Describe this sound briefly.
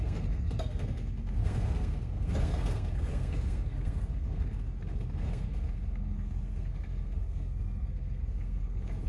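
Inside a moving double-decker bus: a steady low rumble of engine and road noise, with a few brief knocks and rattles from the bus body.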